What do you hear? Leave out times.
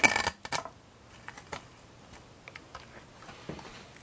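Handling noise: scattered light clicks and knocks.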